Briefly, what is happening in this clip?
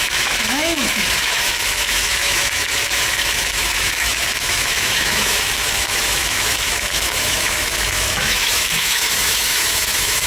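Bone-in lamb pieces sizzling steadily in hot oil in a pot over high heat, being lightly sautéed.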